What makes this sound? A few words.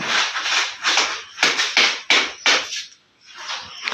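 knocking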